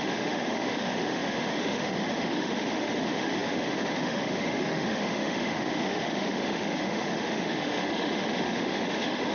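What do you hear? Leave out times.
River water flowing steadily, an even rushing sound.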